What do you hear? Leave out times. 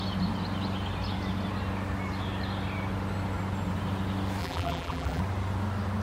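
Background birdsong in a garden: several small birds chirping and trilling in short, scattered phrases, faint, over a steady low hum.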